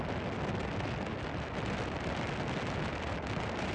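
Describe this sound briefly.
Steady wind noise buffeting the microphone of a speedboat running fast along a river, mixed with the boat's motor and the rush of water underneath.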